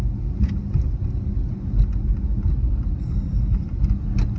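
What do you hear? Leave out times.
Car driving, heard from inside the cabin.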